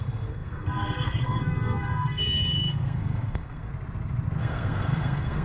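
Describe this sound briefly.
Motorcycle engine running with road and wind noise while riding in traffic.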